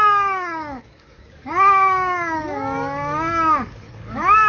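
Two ginger tabby cats caterwauling at each other in a face-off before a fight. There are three long, drawn-out yowls that rise and then fall in pitch, and a second cat's voice overlaps the middle one.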